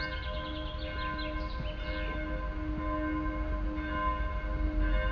Südostviertel, Essen, Deutschland - essen, michael church, bells
An der Michael Kirche. Der Klang der 12 Uhr Glocken. Echos von den Häuserwänden und Strassenverkehr.
At the Michael church. The sound of the 12 o clock bells. Echoes from the walls of the other houses and street traffic.
Projekt - Stadtklang//: Hörorte - topographic field recordings and social ambiences
Essen, Germany, 26 April, 12:00